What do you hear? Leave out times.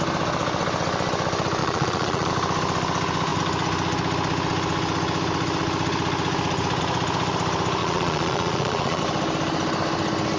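The red stationary engine that belt-drives a 350-litre concrete pan mixer, running steadily.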